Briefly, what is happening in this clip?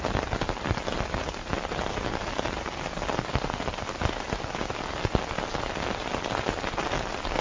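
Steady rain falling, an even hiss without a break.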